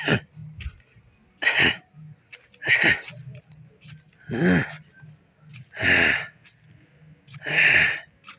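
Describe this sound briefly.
An ox (bull) in masti.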